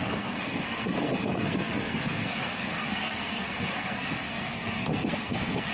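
Distant steady rumble of a BNSF freight train's diesel locomotives hauling the train around the loop, with wind buffeting the microphone about a second in and again about five seconds in.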